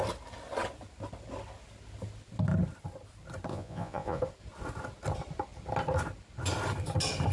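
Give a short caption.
Irregular clicks, knocks and rattles of adjustable pliers gripping and turning a metal sleeve on the shaft of a plastic drum, with the plastic knocking as it is handled.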